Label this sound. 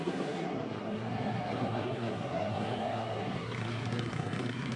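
race car engine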